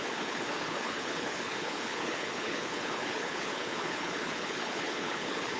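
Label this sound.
background noise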